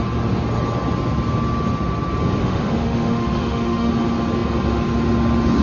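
Hydraulic metal baler running: a steady hum with a thin high whine from its hydraulic power unit as the cylinders drive the press lids. It cuts off suddenly at the very end.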